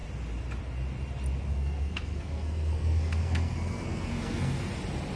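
A low vehicle rumble that swells in the middle and fades again, with a few light clicks as the side engine cover of an Iseki tractor is pushed shut.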